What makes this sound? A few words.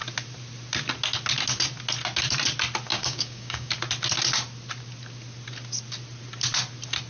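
computer keyboard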